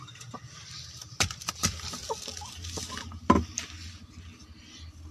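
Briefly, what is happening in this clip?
Handling noise at a hen's nest box: knocks and rustling straw as a wooden door is pulled open and a hand reaches under a broody desi hen sitting on her eggs.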